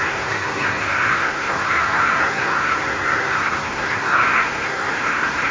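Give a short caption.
A flock of crows cawing in many overlapping voices, heard from afar.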